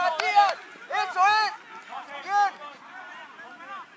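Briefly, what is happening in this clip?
Men's voices shouting calls across an open pitch during a rugby defence drill.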